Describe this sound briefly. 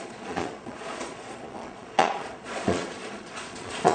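Alexandrine parakeet eating breakfast cereal.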